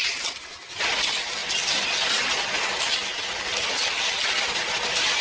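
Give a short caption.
Motorised booster units of a toy car track whirring steadily.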